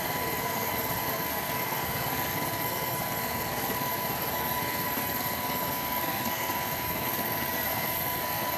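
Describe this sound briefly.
Steady helicopter engine and rotor noise heard from aboard the filming aircraft: an unbroken low rumble with a constant high whine over it.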